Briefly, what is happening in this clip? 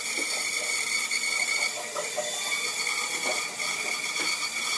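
Bandsaw running and cutting a curve through a thick block of glued-up wooden slats: a steady machine whine with the rasp of the blade in the wood.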